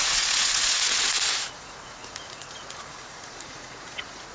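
Brook trout frying in a pan over a campfire, a steady hiss of sizzling that cuts off sharply a little under two seconds in. After that, faint outdoor quiet with a few small clicks.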